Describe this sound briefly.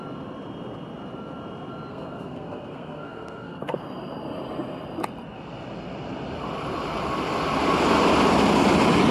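Tokaido Shinkansen train passing through the station at speed without stopping.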